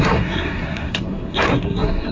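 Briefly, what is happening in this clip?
A car hood being lowered and lifted again: a series of knocks and clunks in three short clusters, with birds chirping in the background.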